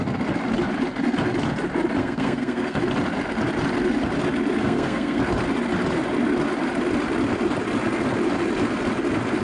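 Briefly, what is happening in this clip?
Toboggan running down a metal trough chute.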